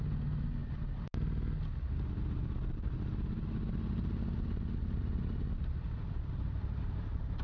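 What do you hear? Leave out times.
Yamaha MT-07's parallel-twin engine running through an SP Tadao Power Box full aftermarket exhaust while riding, its note shifting in pitch a few times with throttle.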